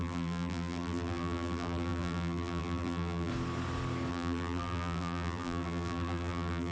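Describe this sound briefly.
8 hp four-stroke outboard engine fitted with a 9.9 hp carburetor, pull-started and running at once.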